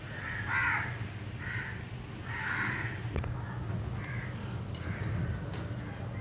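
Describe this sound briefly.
Crows cawing over and over in the background.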